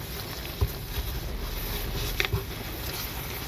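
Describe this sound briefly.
Wet patter and crackle of soapy foam and water as a soaked miniature carpet is rolled up and pressed down by gloved hands.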